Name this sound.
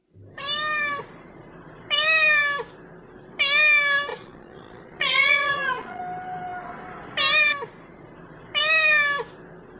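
cat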